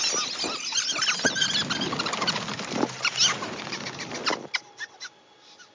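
Several very young kittens squeaking and mewing at once in thin, high-pitched cries, many overlapping. About four and a half seconds in, the cries die away to a few faint squeaks.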